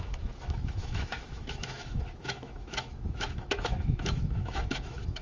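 Insulated electrical wire being fed and pulled through conduit into a metal electrical box: irregular clicks and scraping of the wire against the box, over a steady low rumble.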